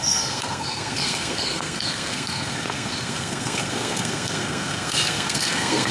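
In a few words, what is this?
outdoor ambience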